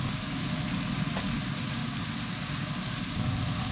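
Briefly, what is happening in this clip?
Balls of raw ground beef sizzling on a hot flat-top griddle: a steady frying hiss over a steady low mechanical hum.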